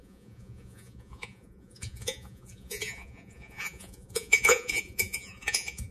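Metal spoon clinking and scraping against a glass canning jar and a stainless steel pot while chunks of home-canned chicken are dug out into the pot. Scattered clinks at first, then a quick run of loud clinks with a brief metallic ring about four and a half seconds in.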